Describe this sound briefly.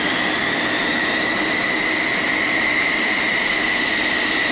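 F-16 fighter's jet engine running at ground idle with a steady high-pitched whine.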